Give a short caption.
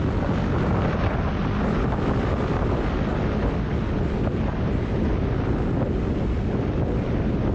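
Motorcycle engine pulling away from a stop.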